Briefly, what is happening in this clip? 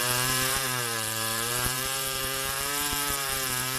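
McCulloch Pro Mac 700 two-stroke chainsaw cutting a log at full throttle, its pitch sagging and recovering under the load.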